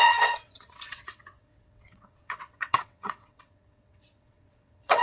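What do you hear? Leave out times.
Toys being handled and moved on a rug: soft rustles and small knocks of plastic toy furniture and stuffed animals.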